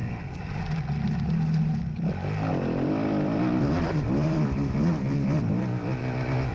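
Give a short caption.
Off-road motorcycle ridden hard on a race lap: the engine revs up and down over and over as the throttle opens and closes, easing off briefly a couple of times, with rattling and scraping mixed in.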